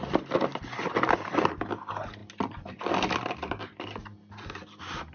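Toy packaging crinkling and rustling as it is handled and opened, in irregular bursts with small sharp clicks.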